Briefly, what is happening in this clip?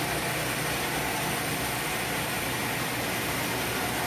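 Large vertical band saw running and ripping a log lengthwise: a steady machine drone under a hissing cut that grows louder and softer several times as the log is fed through.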